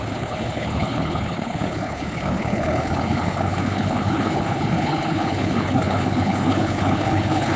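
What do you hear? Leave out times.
Deutz-Fahr tractor's diesel engine running steadily while pulling a rotary tiller through a flooded paddy field.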